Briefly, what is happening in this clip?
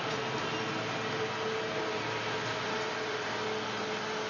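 A train running by on the rails, a steady dense rumble and wheel noise.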